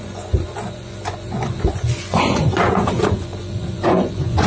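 Small scattered plastic clicks and rubbing as wired spade connectors are handled on a replacement rocker switch and the switch is pressed into its panel cutout on a tea bar dispenser, with a cluster of clicks in the middle and a few single clicks later.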